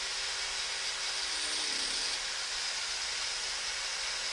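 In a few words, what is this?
angle grinder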